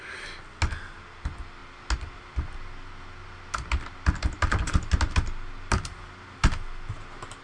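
Computer keyboard being typed on: irregular clicks and taps, some sharper key strikes standing out, over a faint steady hum from a computer fan.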